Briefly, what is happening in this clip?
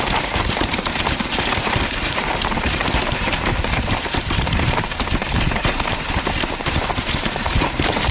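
Esla T7 kicksled's narrow snow runners scraping steadily over icy, hard-packed snow while a dog pulls the sled at a run.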